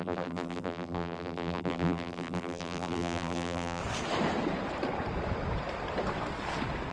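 Rushing whitewater of a river rapid splashing around a paddled boat, a steady wash of water with irregular splashes, the loudest about two seconds in.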